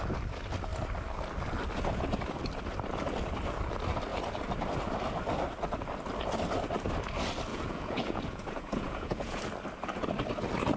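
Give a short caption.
Mountain bike running fast down a rough trail.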